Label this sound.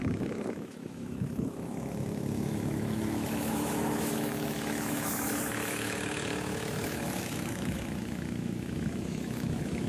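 go-kart engine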